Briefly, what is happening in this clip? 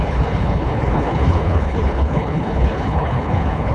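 Southeastern Class 465 electric multiple unit running, heard from inside the carriage: a steady rumble of the train on the track with a whine that slowly shifts in pitch.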